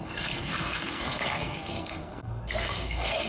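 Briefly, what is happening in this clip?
A few light clicks of metal tongs against a stainless steel pot.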